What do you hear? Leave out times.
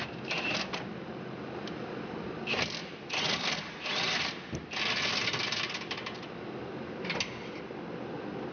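Ratchet wrench on a socket extension working loose the front suspension bolts: scattered metal clicks and short runs of ratcheting, some with a light metallic ring, over a steady background hum.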